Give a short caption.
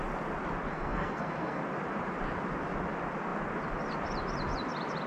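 Steady rushing outdoor background noise.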